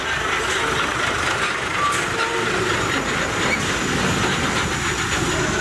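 Heavy diesel trucks passing close by: a steady, loud rumble of engine and rattling road noise.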